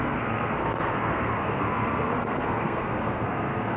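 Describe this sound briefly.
Steady rumble of road traffic and vehicles.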